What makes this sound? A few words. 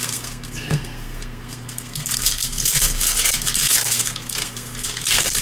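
foil wrapper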